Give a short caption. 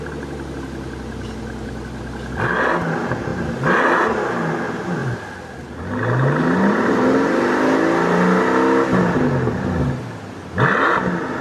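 Mercedes-Benz S65 AMG's twin-turbo V12 revving through its exhaust in a series of short, abruptly cut clips.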